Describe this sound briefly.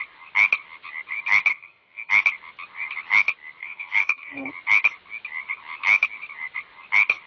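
Frog croaking in a steady rhythm.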